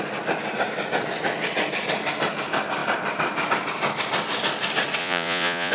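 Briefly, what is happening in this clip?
Steam locomotive of the Heber Creeper tourist train working toward the listener, its exhaust beating in a rapid, steady rhythm.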